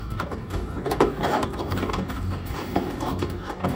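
Hands working plastic tube fittings on an Epson 7890 printer's air pressure pump, making irregular light clicks and taps as the lines are worked loose.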